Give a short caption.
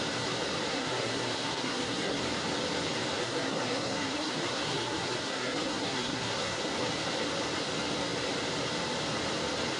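Washing machine running, water and laundry sloshing in the drum over a steady motor noise.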